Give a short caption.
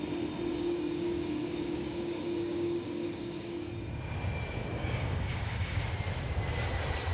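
Airbus Beluga ST's GE CF6 turbofan jet engines. A steady engine whine with fixed high tones first.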